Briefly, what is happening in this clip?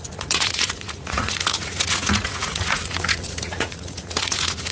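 Blocks of gym chalk crushed and crumbled in bare hands: a dense, continuous crunching made of many small cracks and snaps as the blocks break into chips and powder.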